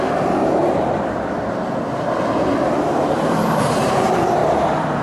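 Lifted pickup trucks driving past one after another, their engines and tyres making a steady traffic noise with no pause between them.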